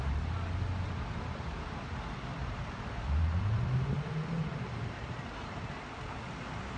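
Road traffic passing by: a steady low engine hum, then one vehicle's engine rising in pitch as it speeds up about three seconds in, the loudest moment.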